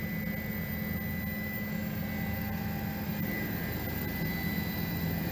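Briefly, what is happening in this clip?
Helicopter turbine engine and rotor heard from inside the cabin, running steadily: a constant high whine over a loud low drone.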